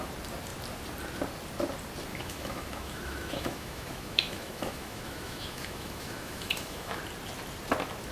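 A cat chewing pieces of melon, eating from a plastic container: irregular chewing sounds with scattered short clicks.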